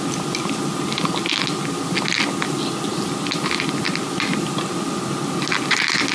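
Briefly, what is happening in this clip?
Two cats eating from a metal bowl: irregular crunching and clicking chews.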